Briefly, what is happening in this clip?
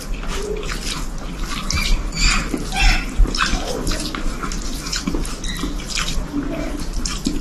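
Close-miked eating of dal bhat with lapsi pickle: steady wet chewing, lip smacks and mouth clicks.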